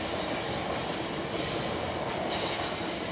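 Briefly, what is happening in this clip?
Budd-built stainless-steel passenger cars of VIA Rail's Canadian rolling past on a curve: a steady rumble and clatter of steel wheels on the rails, with high wheel squeal that comes and goes and shifts in pitch.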